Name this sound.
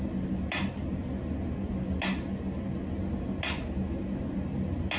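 metronome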